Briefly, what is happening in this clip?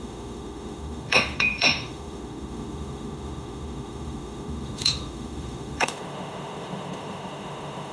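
A measuring spoon clinking against a small glass bowl.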